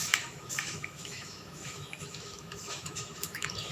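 Small water splashes and drips in a plastic tub of goldfish swimming against a hand: faint, scattered soft ticks, with a quick cluster near the end.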